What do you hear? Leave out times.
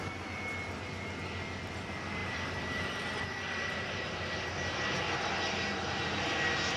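Boeing 737-300 freighter on final approach, its two CFM56-3 turbofans running with a high fan whine that slides slowly down in pitch. The engine noise grows gradually louder as the jet comes nearer.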